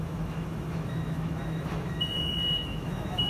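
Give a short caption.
Steady low hum of a metro train and station.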